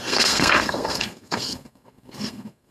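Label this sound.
paper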